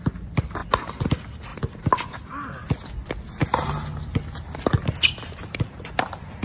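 Pickleball rally: a hard plastic ball popping off paddles, a sharp pop every second or so, with lighter taps and shoe scuffs on the court between hits.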